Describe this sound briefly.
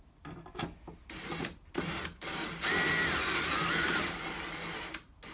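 Cordless drill-driver driving screws into a metal plate in a series of short runs.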